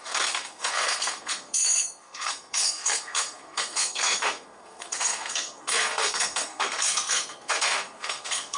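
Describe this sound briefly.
MIG welder tacking steel body panels.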